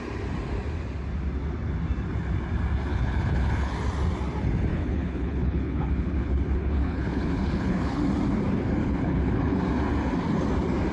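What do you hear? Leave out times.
Articulated low-floor electric trams running past on street track, a steady low rumble of wheels on rail, mixed with passing road traffic.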